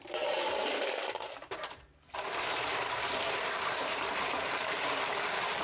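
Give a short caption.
Water poured out of a stainless steel bowl into a sink.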